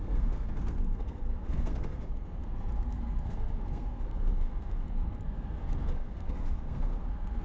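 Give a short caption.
Interior of an Optare MetroDecker EV electric double-decker bus on the move: a steady low rumble from road and body, with the electric drive's whine rising and falling as the bus speeds up and slows. Short rattles and clicks from the bodywork now and then.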